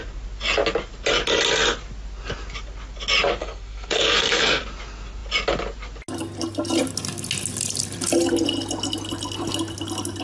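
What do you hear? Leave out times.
Several short knocks and scrapes of metal bowls on a wooden floor, one after another.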